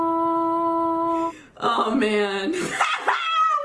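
A woman's voice holding one long, steady sung note that breaks off about one and a half seconds in. After a brief gap come lively voice sounds with sliding pitch and laughter.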